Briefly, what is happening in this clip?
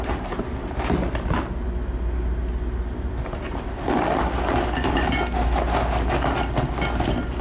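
Paperboard takeout box being handled and tipped, rustling.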